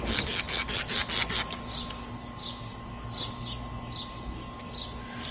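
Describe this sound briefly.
A microfiber towel scrubbing a painted truck door in quick back-and-forth strokes, rubbing off loosened spray-paint overspray.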